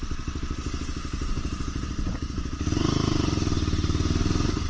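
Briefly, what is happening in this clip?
Lexmoto LXR 125's single-cylinder four-stroke engine through a Black Widow aftermarket exhaust, riding on the road.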